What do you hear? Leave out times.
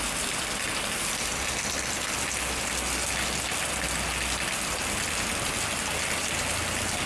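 Heavy rain falling steadily, a dense even hiss of drops with fine patter throughout. A faint low rumble comes and goes underneath.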